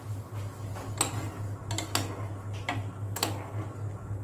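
Saucepan of water heating on a glass-top hob: a steady low hum with five sharp, irregular ticks, the loudest about a second in and again about three and a half seconds in.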